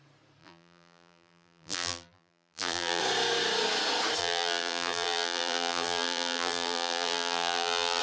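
A pneumatic brad nailer fires once with a sharp blast about one and a half seconds in. About a second later a homemade 12 V battery-powered piston air pump starts and runs loudly and steadily, with faint repeated clicks from more brads being shot. The pump starting is its pressure switch restarting it as the line pressure drops.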